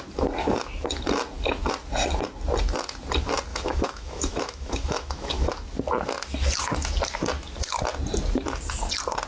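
Close-miked chewing and wet mouth sounds of a person eating ice cream, a dense, irregular run of sharp clicks and smacks.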